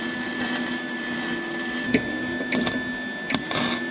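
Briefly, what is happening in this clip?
Electric arc welder laying a long weld on a steel bash bar tube: a continuous crackle and sizzle from the arc, with a steady hum underneath.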